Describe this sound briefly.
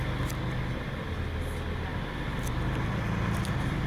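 Mercedes-Benz Citaro G C2 articulated bus engine idling steadily at a stop, a low, even hum, with a few light clicks over it.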